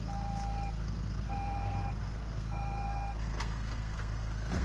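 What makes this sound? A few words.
pickup truck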